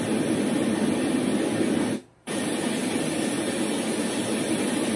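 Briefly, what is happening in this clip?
A Renpho white noise sleep machine steps through its built-in white noise and fan sounds.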